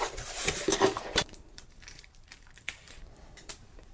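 Loose costume jewelry (beads, chains and bangles) clinking and rattling as pieces are sorted out of a pile by hand. The clatter is busiest in the first second or so, then thins to a few scattered clicks.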